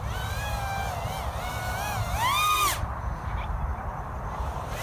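FPV racing quadcopter's brushless motors whining in flight, the pitch gliding up and down with the throttle. The whine rises to its highest and loudest about two and a half seconds in, stops abruptly about three seconds in, and starts again near the end.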